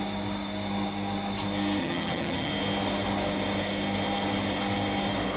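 Front-loading washing machines running mid-cycle, the Siemens in front with its drum turning: a steady motor hum with a low drone. A faint click comes about one and a half seconds in and again near the end.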